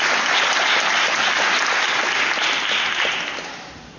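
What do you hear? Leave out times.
Audience applauding steadily.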